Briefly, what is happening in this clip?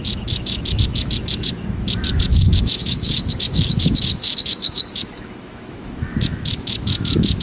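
Nestlings begging while a parent feeds them.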